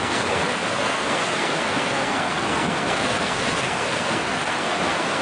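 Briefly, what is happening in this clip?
Ocean surf: waves breaking and washing in a continuous rushing hiss that swells and eases slowly.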